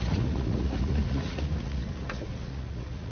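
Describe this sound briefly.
Rain pattering on a car's windshield and body over the low rumble of the car driving, heard from inside the cabin.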